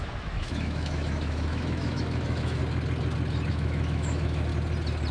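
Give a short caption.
Engine of an old 4x4 pickup truck running steadily at low speed.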